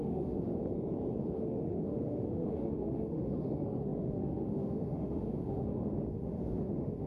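Homemade propane forge burner, made from common pipe fittings, running at full regulator pressure into a firebrick forge: a loud, steady rush of gas and flame, unbroken throughout.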